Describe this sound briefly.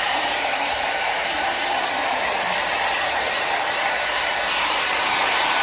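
Handheld hair dryer blowing steadily on a pug's wet coat.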